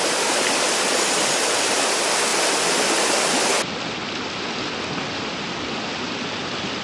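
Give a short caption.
Rushing water of a shallow mountain torrent pouring over stones and riffles, a steady hiss.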